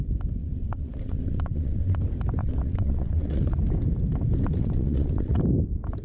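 Mountain bike ridden fast over a bumpy dirt trail, heard on a GoPro Hero 5 carried by the rider. Heavy wind rumble on the microphone, with frequent sharp clicks and rattles from the bike over the rough ground.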